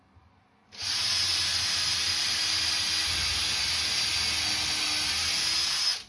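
Cordless drill running at a steady speed for about five seconds, boring an angled pilot hole into a timber stud. It starts about a second in and stops suddenly near the end.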